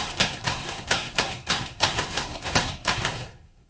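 Manual typewriter being typed on: a quick, uneven run of key strikes, about five or six a second, that stops about half a second before the end.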